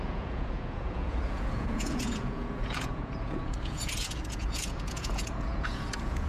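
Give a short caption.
Steady rumble of city traffic from below, with scattered sharp clicks and knocks.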